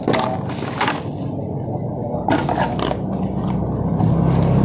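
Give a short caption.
Hands handling plastic unboxing packaging.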